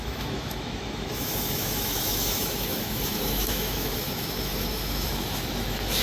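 R-134a refrigerant hissing through the manifold gauge set and charging hose into a refrigerator's sealed system while gas is being added, the hiss widening and getting brighter about a second in, over a low steady hum.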